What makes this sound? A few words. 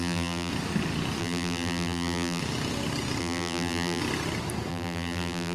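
ambient noise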